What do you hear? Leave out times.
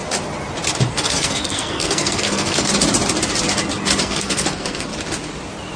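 Metal flour sifter clicking and scraping as cocoa powder is worked through its mesh.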